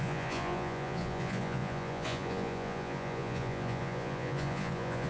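A handful of sparse, irregular clicks from working a laptop's keys and trackpad, over a steady low hum.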